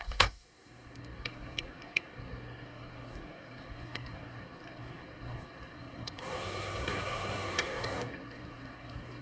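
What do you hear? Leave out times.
Dishes clinking and knocking as they are handled.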